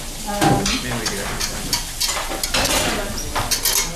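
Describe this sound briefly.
Busy kitchen clatter: a wire whisk stirring a flour-thickened sauce in a metal saucepan, with knives and utensils knocking on boards and pans in irregular clicks. Faint background voices.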